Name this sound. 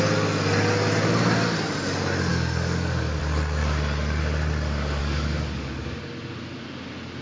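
4WD engine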